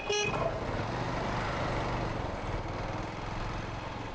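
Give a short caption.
Motorcycle engine running while riding through town traffic, with a low steady rumble.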